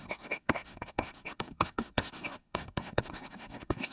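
Chalk writing on a chalkboard: a quick, irregular run of short scratchy strokes.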